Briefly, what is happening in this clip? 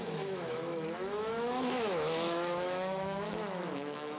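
VW drag-race car engines revving and accelerating, their pitch climbing and falling again and again as they rev and shift.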